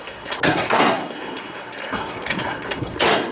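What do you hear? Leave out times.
Rifle shots from several shooters along the firing line, more than a dozen at irregular intervals, some coming in quick pairs, each trailing a short echo.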